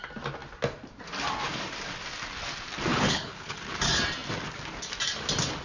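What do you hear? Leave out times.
Stainless steel pot and colander insert clanking and clinking against a ceramic dish in a run of irregular clatters as they are handled and pushed into a plastic garbage bag, with the bag rustling.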